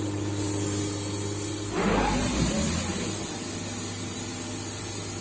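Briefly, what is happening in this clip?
Wood-Mizer LT70 band sawmill running: its engine and band blade give a steady hum and hiss.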